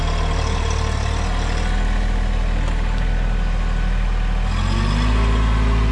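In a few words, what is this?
tractor engine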